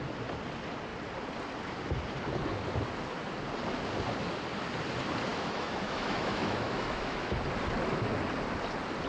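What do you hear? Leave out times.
Rushing whitewater rapids around a moving canoe, with wind buffeting the microphone and a few short low thumps.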